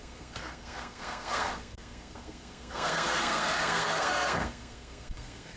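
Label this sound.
cordless drill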